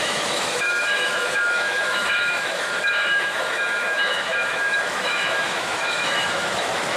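O-gauge model trains running on three-rail track, giving a steady rushing hiss with short high tones that come and go.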